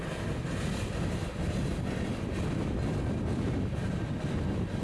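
Empty coal hopper cars rolling past on the rails, with a steady rumble of wheels and cars, and wind buffeting the microphone.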